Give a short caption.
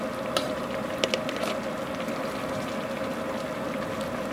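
Chili sauce bubbling and sizzling at a simmer in a steel pan over forge coals, with a few light clicks of metal utensils against the pan and a steady hum underneath.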